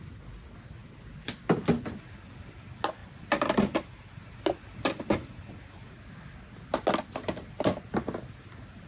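Glass jars clinking and knocking against each other and the metal pot as filled compote jars are set one by one into a pot of hot water for water-bath processing. The sharp knocks come in several short clusters.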